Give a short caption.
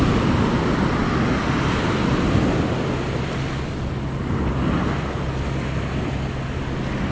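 Small ocean waves breaking and washing up the sand at the shoreline.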